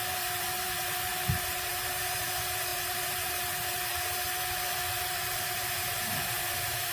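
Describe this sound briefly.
Cordless high-speed drill running at steady full speed, drilling a starter hole into a galvanized sheet-metal HVAC plenum. The motor's whine holds one steady pitch.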